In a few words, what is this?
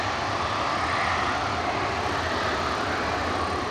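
jet engine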